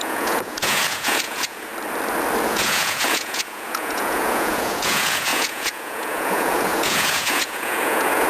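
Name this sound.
shotgun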